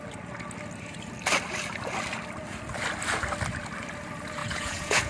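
Shallow water washing and sloshing around a wet cast net being handled at the water's edge, with two short splashes, one about one and a half seconds in and one near the end.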